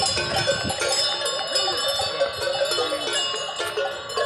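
Many cattle bells on grazing zebu cattle clinking and ringing over one another, without a steady rhythm.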